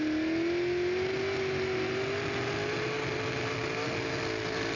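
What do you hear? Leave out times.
Pulling pickup's engine running at high revs under load against a weight sled.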